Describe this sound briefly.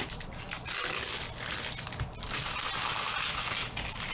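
Plastic wrapping being handled: crinkling and tearing, in many short crackles and clicks.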